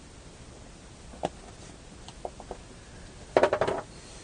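Small hard objects being handled on a workbench: one sharp click about one and a half seconds in, a few light taps, then a brief burst of rapid clattering near the end, the loudest part.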